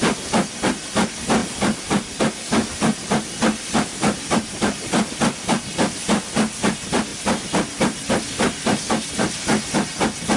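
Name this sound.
steam locomotive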